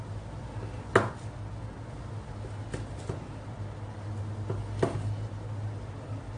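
Chef's knife cutting through soft brie cheese and knocking on a bamboo cutting board: several short sharp knocks, the loudest about a second in and others around three and five seconds, over a steady low hum.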